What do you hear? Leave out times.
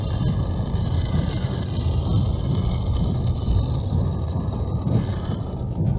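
A car driving, with steady engine and road noise throughout.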